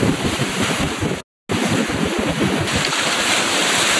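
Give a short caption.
Wind buffeting the microphone over the rush of water past the hull of a Searunner trimaran under sail.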